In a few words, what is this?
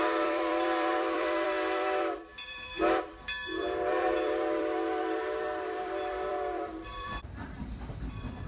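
steam locomotive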